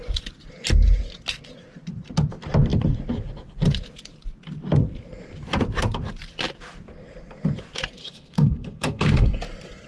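Irregular clicks, scrapes and knocks of hands working a stuck cap on an air handler's white PVC condensate drain tee.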